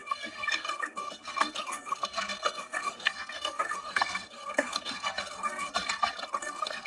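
Opening of an experimental musique concrète spoken-word track, before the voice comes in: a dense, busy run of small clicks and scratchy, clattering noises.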